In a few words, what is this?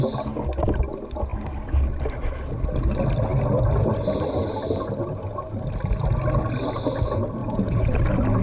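scuba regulator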